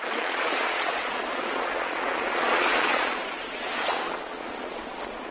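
Sea surf: waves washing in as a steady rush that swells to its loudest about two and a half seconds in, then cuts off suddenly near the end.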